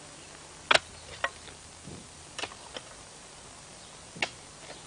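Mattock blade striking into the ground while digging out Japanese knotweed roots: a handful of sharp, irregular knocks, the loudest about half a second in and another near the end.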